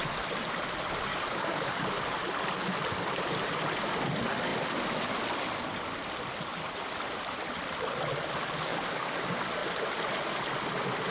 Minnehaha Avenue, Takapuna, Auckland, New Zealand - thorne bay lake outlet
One stream of the outflow of Lake Pupuke